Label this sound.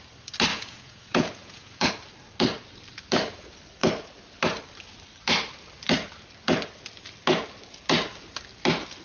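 hoe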